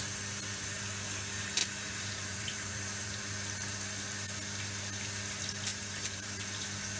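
Shower spray running steadily onto a leg and the enamel of a bathtub, a constant hiss of water with a steady low hum underneath. The water cuts off abruptly at the end.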